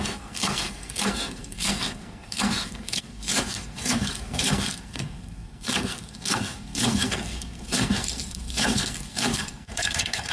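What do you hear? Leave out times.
Wooden chopsticks beating raw egg in a ceramic bowl, clicking against the bowl.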